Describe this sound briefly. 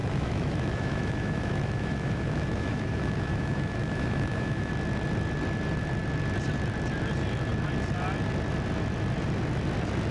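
Helicopter engine and rotor noise heard from inside the cabin, running steadily in level flight, with a thin steady high whine over it.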